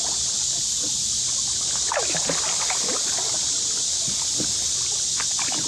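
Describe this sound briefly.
Kayak paddling on a calm river: paddle blades dip and splash at irregular intervals.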